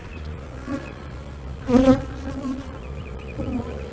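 Honey bee workers buzzing as they fly close past the microphone in several brief passes, the loudest about two seconds in.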